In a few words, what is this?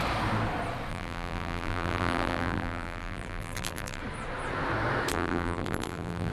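road traffic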